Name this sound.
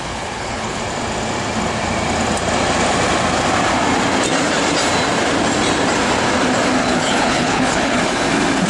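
freight train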